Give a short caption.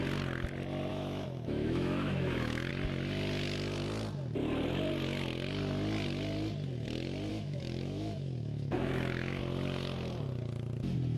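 Honda Foreman 420 quad bike's single-cylinder engine revving up and down again and again while it is drifted around a grass track, with bursts of tyres scrabbling and tearing through grass and dirt.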